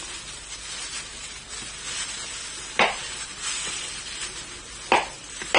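A potato set down and cut with a kitchen knife on a wooden cutting board: three sharp knocks of potato and blade on the board, one about halfway through and two close together near the end, with quiet between.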